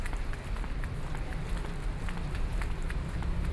Xinxing Rd., Taipei City - soundwalk
walking on the road, Traffic Sound, Rainy days, Clammy cloudy, Binaural recordings, Zoom H4n+ Soundman OKM II